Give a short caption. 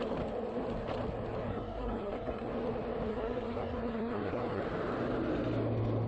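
Ride noise on an electric bike: steady wind rush on the action-camera microphone and tyre noise, with a faint steady hum.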